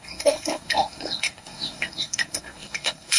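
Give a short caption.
Scattered sharp clicks of a camera tripod being handled and adjusted.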